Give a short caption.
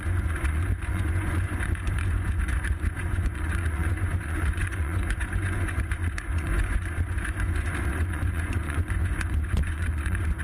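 Steady, deep rumble of wind buffeting and road vibration picked up by a GoPro Hero 2 mounted on a bicycle's seat post as the bike rolls along an asphalt street.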